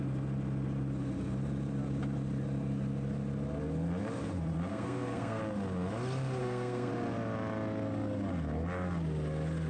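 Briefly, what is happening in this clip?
2015 Subaru WRX STI rally car's turbocharged flat-four engine idling steadily.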